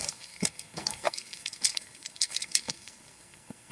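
Small plastic Transformers Bot Shots Lockdown figure being picked up and turned in the fingers: a string of faint clicks, taps and light rustles, the loudest about half a second in.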